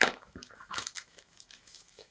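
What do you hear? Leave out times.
A clear plastic parts bag crinkling and crackling as it is pulled open by hand, in scattered small crackles.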